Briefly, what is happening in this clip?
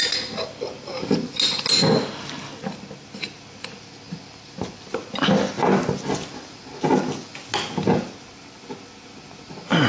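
Metal tools clinking and knocking as a large wrench and an AN fitting are handled and tightened on a tabletop.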